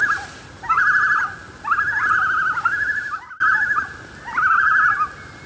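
Bird calling: a series of rapid quavering trills, each lasting about half a second to a second and coming roughly once a second.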